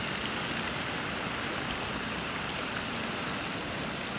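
Steady, even rushing noise outdoors, with a few faint ticks and no distinct event.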